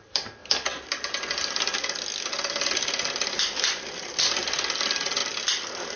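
Bicycle drivetrain cranked by hand with the rear wheel spinning in a repair stand: a few separate clicks, then from about a second and a half in a steady, fast rattling of chain, chainring and freewheel. The drivetrain is noisy, and the bike's parts are very dry and unlubricated.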